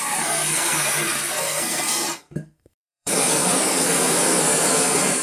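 Handheld gas torch burning with a steady hiss as it heats a copper pipe joint at a brass shower valve for soldering. The sound cuts out for about a second around two and a half seconds in, then resumes and eases off near the end.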